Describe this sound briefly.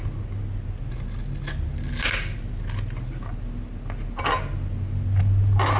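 Small hand tools working on a Sony Xperia Z3 Compact's frame.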